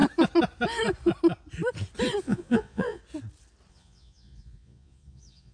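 A rapid run of short vocal sounds, about five a second, with falling pitch, for the first three and a half seconds. Then a quiet outdoor background with a few faint bird chirps.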